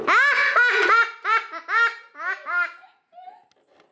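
A young child laughing: a run of high-pitched 'ha's that get shorter and softer, trailing off about three seconds in.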